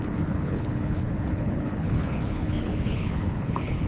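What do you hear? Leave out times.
Steady wind and water noise at a fishing kayak at sea.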